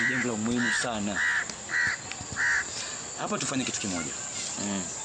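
A bird's harsh cawing call, repeated about six times at roughly two calls a second and stopping about two and a half seconds in, over a steady high tone.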